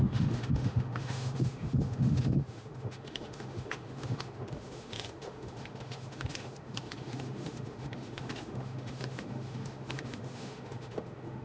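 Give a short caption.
Sheets of paper being handled and slid into a spiral-binding paper punch: paper rustling and scraping against the machine's metal bed.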